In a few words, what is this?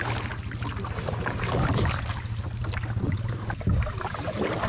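canoe paddle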